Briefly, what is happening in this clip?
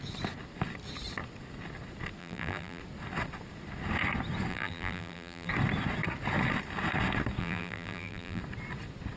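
Scattered rustling and brushing noises from an angler's arm and jacket moving close to a body-worn camera while fly casting.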